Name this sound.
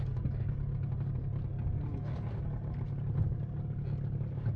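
boat engine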